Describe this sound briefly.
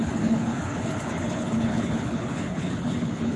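Indian Railways electric locomotive and long freight train of open-top wagons rolling past close by, with a steady rumble and clatter of wheels on the rails.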